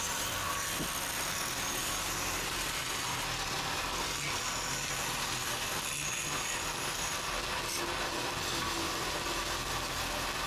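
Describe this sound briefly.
Motor-driven wood lathes running, with hand chisels cutting turned wooden bed legs as they spin: a steady machine hum under the scraping of wood being shaved, with a few short knocks.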